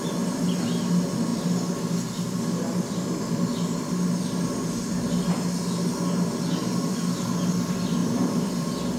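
About 27 litres of beer wort at a rolling boil in a large stainless-steel kettle over a gas fire: a steady low rumble of burner and boil, with bubbling above it.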